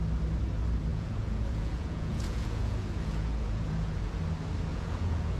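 Vaporetto water bus engine running at a steady low hum, with the noise of water and wind on the microphone.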